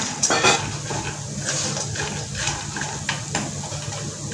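Wooden spatula stirring fried peanuts and roasted chana dal (daliya) through spiced oil in a kadhai: a string of short scraping, rattling strokes, about one every half second, that die away about three and a half seconds in.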